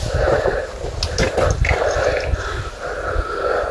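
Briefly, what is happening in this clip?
A person's faint breathing close to the microphone, in and out in soft, regular swells.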